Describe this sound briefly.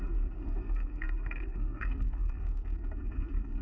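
Steady low rumble of wind on the microphone and bicycle tyres rolling over a rough asphalt path, filmed from a moving bike, with scattered light clicks and rattles from the bike.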